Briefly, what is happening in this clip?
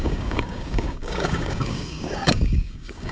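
Scattered knocks and clatter of gear being handled on a fishing kayak, over a steady low rumble.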